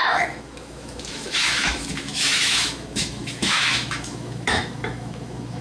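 Ingredients poured from a plastic measuring cup into a stand mixer's metal bowl: three short hissing pours, then a sharp knock about three-quarters of the way through.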